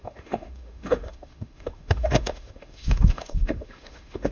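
Plastic intake manifold being worked into place in an engine bay: irregular clicks, knocks and scraping of plastic against hoses and wiring, with heavier knocks about two and three seconds in.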